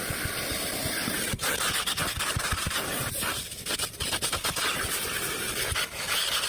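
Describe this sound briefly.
Henry canister vacuum cleaner running steadily while its metal wand is worked over the car's floor carpet. Many short clicks and rattles come through as grit is drawn up the wand.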